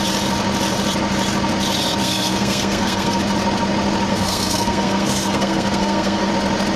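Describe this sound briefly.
Wood lathe motor running with a steady hum while a hand-held turning gouge cuts the spinning wood blank.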